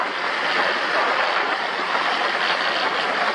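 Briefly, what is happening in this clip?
ATV riding along: engine and wind rushing over the microphone blend into one steady, unbroken noise.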